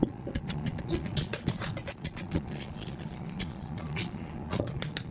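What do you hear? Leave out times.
Sticky slime with foam beads being worked in a glass bowl: a run of sharp clicks and crackling pops, over a steady low hum.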